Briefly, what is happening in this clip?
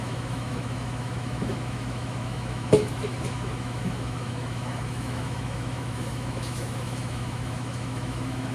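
Steady low hum of kitchen machinery beside a flat-top griddle, with a few sharp metallic clinks of utensils against the steel.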